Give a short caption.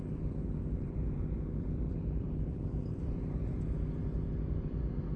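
Steady low engine drone with an even hum that does not change.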